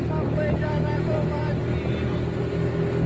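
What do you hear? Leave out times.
Quad bike (ATV) engine running steadily while riding.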